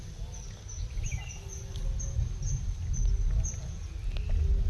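Outdoor lakeside ambience: a short, high chirping call repeated about three times a second over a steady low rumble.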